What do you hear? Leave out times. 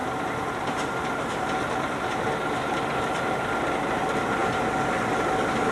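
TU4 narrow-gauge diesel locomotive approaching slowly, its engine running with a steady whine that grows louder throughout.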